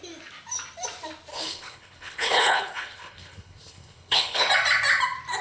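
A young boy laughing hysterically in several bursts, the longest and loudest starting about four seconds in.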